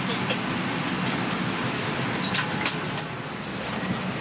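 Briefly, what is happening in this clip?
Steady hum and rush of an airliner cabin's air supply and ventilation at the gate, with a few faint clicks and rustles.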